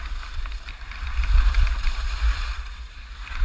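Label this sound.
skis on snow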